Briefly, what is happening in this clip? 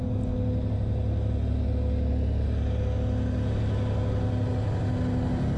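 Tow truck engine running with a steady low drone.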